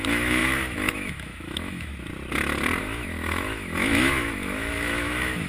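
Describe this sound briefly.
Motocross bike engine heard from the rider's helmet, revving up and down through the gears.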